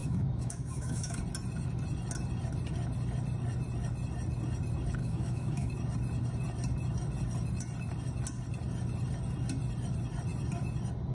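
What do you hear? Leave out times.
Wire whisk stirring a thin liquid in a stainless steel saucepan, with continuous swishing and frequent light clinks and scrapes of the wires against the pan's sides and bottom. The liquid is a cocoa, butter and evaporated-milk mixture being heated toward a low boil.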